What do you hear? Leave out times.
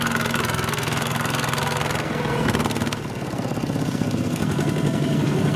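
Single-cylinder Kubota diesel engine of a two-wheel walking tractor running steadily as it pulls a loaded trailer through mud, with a knocking diesel beat. The engine note shifts abruptly a few times.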